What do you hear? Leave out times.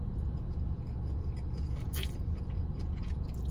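Black plastic fork scraping and clicking against a polystyrene foam takeout container, in irregular clusters, with close chewing of chow mein noodles. A steady low hum lies beneath.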